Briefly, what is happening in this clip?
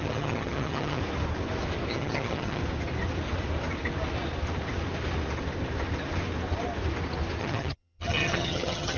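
Steady outdoor roadside noise, a low rumble with hiss.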